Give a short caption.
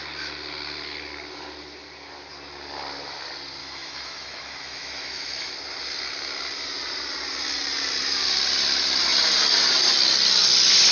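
Light biplane's piston engine flying overhead.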